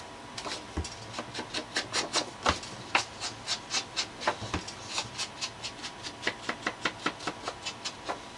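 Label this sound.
ink pad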